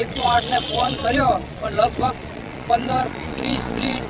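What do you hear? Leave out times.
A man talking over the steady low rumble of roadside traffic.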